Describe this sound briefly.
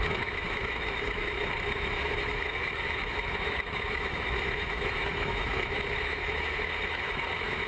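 Engine of a small open-wheel dirt-track racing car running steadily at speed while lapping, heard from on board. A noisy low rumble runs under the engine note.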